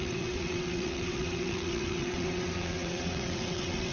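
Steady machinery hum with a constant held tone, from aircraft or ramp equipment running at a 747's cargo door, even and unchanging throughout.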